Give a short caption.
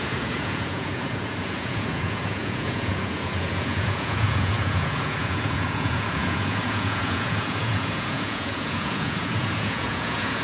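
OO gauge model trains running round a wooden track helix: the steady running noise of small electric motors and wheels rolling on the rails.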